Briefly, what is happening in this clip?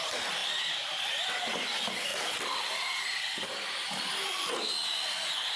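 Several small radio-controlled UTV race cars driving hard on a concrete floor: their electric motors whine, rising and falling in pitch with the throttle, over tyre noise, with a few sharp knocks.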